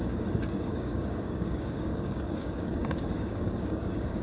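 Steady low rumble of a car's engine and road noise heard from inside the cabin, with a few faint clicks.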